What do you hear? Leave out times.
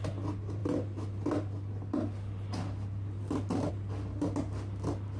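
Scissors cutting through corrugated cardboard: a dozen or so short snips at an uneven pace.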